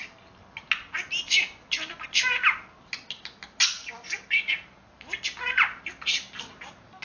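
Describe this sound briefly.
Budgerigar chattering: quick runs of short chirps, warbles and squawks, broken by brief pauses.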